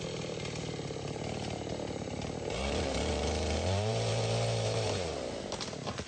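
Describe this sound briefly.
Old Dolmar two-stroke chainsaw catching after a few short bursts.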